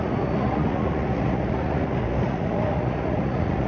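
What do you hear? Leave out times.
Interior running noise of an R142A subway car.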